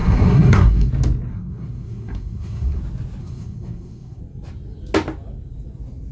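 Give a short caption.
Wooden wardrobe doors being moved and shut.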